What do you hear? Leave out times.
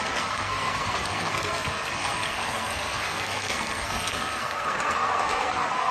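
OO gauge model train running on the track: a steady motor whine with light clicks of the wheels over the rail joints.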